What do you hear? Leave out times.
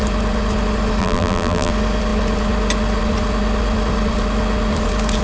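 Bucket truck's engine idling steadily.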